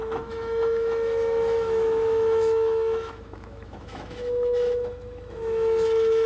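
A horn sounding in long, steady blasts, each held for one to three seconds with short gaps between them, and one brief, slightly higher note around four and a half seconds in.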